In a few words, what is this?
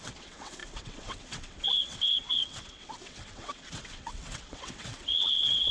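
whistle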